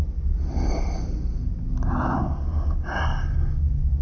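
A man breathing close to the microphone: three audible breaths about a second apart, over a steady low hum.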